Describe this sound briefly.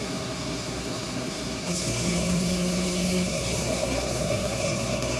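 Flatbed tow truck's engine running steadily while its hydraulic bed and winch load the wrecked car.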